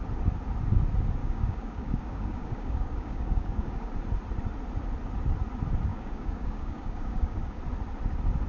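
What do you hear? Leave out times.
Steady background noise with an uneven low rumble underneath and a faint steady hum, picked up by an open microphone.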